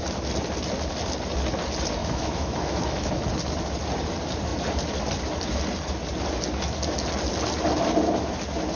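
Steady low drone of the fishing boat's engine under a constant wash of churning, splashing water, with many scattered sharp knocks and slaps from the deck as pole-and-line fishermen haul tuna aboard.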